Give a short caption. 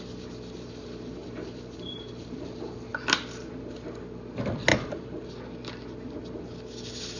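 Spices being shaken and ground over a roasting pan: a few short clicks and rattles from the containers and grinder.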